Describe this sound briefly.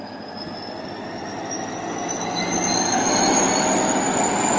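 Korail passenger train approaching and passing.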